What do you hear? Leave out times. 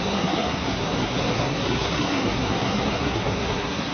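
Steady rush of wind buffeting a motorcyclist's helmet-mounted camera microphone at road speed, with the motorcycle's engine and tyres under it.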